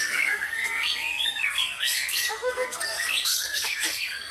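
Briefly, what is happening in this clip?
Many caged songbirds singing at once in a songbird contest: a dense, unbroken mix of overlapping whistles, chirps and fast trills.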